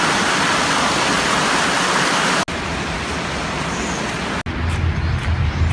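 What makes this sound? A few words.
stream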